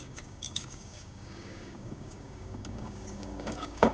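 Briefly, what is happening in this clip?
Small metal clicks and scrapes of a riser mount being slid and seated onto an AR-15's Picatinny rail by hand.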